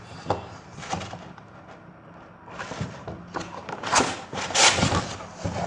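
Paper page of a picture book being turned by hand, with a few light knocks and then a loud rustle and flap of paper about four to five seconds in.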